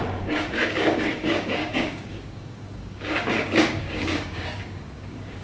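Knife sawing and chopping through an eel on a cutting board: two runs of quick scraping strokes, then a single sharp knock near the end.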